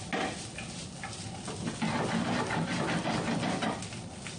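Spaghetti being stirred and tossed with a wooden fork in a frying pan over a gas burner, with a sharp knock just after the start.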